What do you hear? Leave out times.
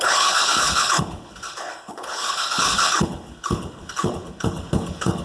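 Suzuki S40's single-cylinder engine being started.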